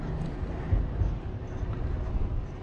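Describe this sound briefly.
Wind buffeting the microphone of a camera on a moving bicycle, with road and traffic noise and a faint steady hum beneath.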